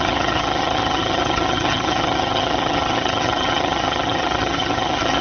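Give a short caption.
Mamod/Hobbies prewar SE3 toy steam engine running at a steady speed, its single oscillating brass cylinder and Meccano replacement gears making a fast, even clatter with a steady whine over it. It runs smoothly, freshly restored from rust.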